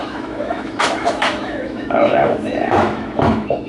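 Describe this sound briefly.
Handling noise from a black plastic storage organizer being moved and set down: a few sharp plastic knocks and clacks, with some rustling between them.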